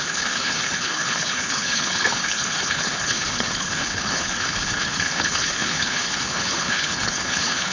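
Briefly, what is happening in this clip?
Fish frying in hot oil.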